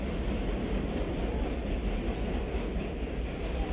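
Elevated 7 subway train running along the steel el structure above Roosevelt Avenue, a loud, steady noise with heavy low rumble.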